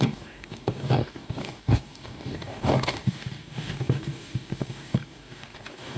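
Pencil writing on a paper workbook page: irregular light scratches and taps of the lead on the paper.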